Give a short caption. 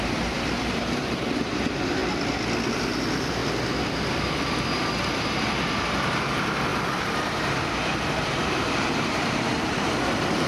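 A line of modern New Holland, Claas and John Deere tractors driving past close by, their diesel engines running steadily.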